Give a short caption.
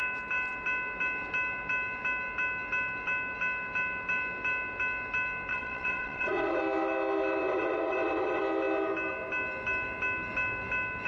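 Diesel locomotive horn sounding the grade-crossing signal, two long blasts, a short one and a final long one, which mark the train's approach to a road crossing.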